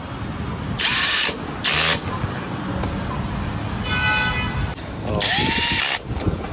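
Cordless drill-driver with a hex bit running in three short bursts, driving down the terminal bolts on an electric scooter's battery pack. The last and longest burst rises in pitch as the motor spins up.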